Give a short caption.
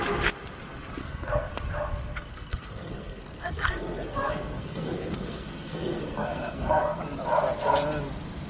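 A homemade tandem bicycle, built from two old bicycles, ridden along a concrete lane: faint rolling with occasional clicks, under short scattered bursts of distant voices.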